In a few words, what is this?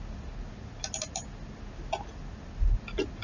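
computer mouse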